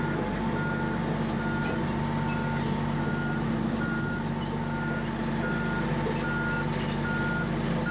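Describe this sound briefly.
Komatsu D85EX-15 bulldozer's diesel engine running steadily, heard from the cab.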